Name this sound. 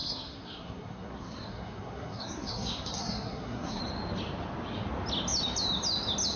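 bird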